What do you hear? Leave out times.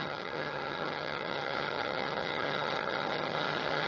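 Steam locomotive running under test on the rollers of a locomotive testing plant: steady mechanical running noise with whining tones, growing slowly louder.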